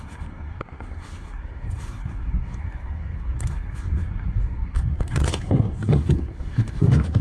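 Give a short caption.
Close rustling and knocking from clothing and gear handled against a chest-worn camera, with muffled talking.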